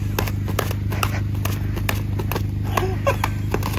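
Footsteps crunching on fresh snow as a person runs and hops about, about two to three sharp steps a second, over a steady low hum.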